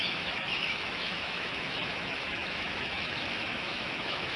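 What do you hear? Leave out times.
Birds chirping in several short bouts over a steady outdoor hiss.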